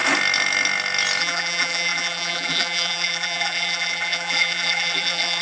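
Refrigeration vacuum pump running steadily, evacuating air from the refrigerator's sealed system before it is charged with freon.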